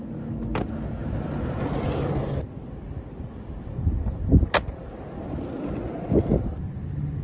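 Skateboard wheels rolling over concrete and asphalt, broken by sharp clacks of the board striking the ground, the loudest about four and a half seconds in and again about two seconds later.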